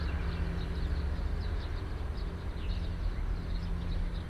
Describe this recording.
Early morning street, Traffic sound, birds sound, Binaural recordings, Sony PCM D100+ Soundman OKM II